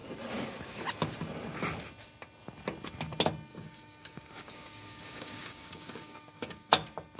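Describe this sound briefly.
Handling noise of a VGT turbo actuator being worked by hand onto the turbocharger: irregular clicks, knocks and rubbing scrapes as its housing and gear are wiggled into place, over a faint steady hum.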